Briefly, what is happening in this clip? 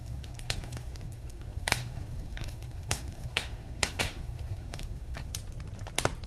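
Wood fire in a fireplace crackling.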